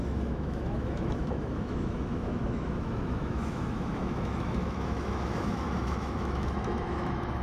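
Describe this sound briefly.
Metrolink bilevel passenger cars rolling slowly past.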